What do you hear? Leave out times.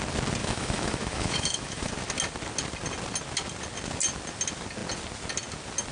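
Scattered light metallic clicks and taps of a nut and lock washer being threaded by hand onto a bolt through the steel slider plate of a van seat swivel.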